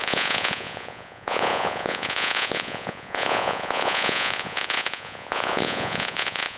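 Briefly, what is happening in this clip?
Consumer fireworks going off in quick succession: repeated sharp bangs and crackling bursts.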